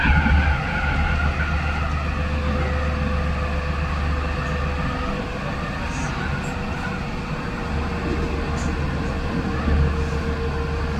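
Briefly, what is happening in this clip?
Citadis 302 electric tram running along its line, heard from the driver's cab: a steady low rumble of wheels on rail, with the traction motors' whine gliding slowly up and down in pitch.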